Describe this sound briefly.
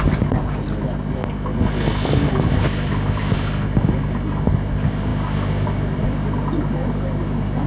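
Steady low hum of aquarium equipment running the air-driven sponge filters, with a handful of sharp clicks.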